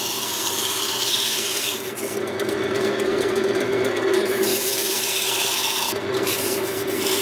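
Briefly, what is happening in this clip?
Wood lathe spinning a silverberry goblet blank while a hand-held tool rubs and scrapes inside the cup, with a steady hum from the spinning lathe.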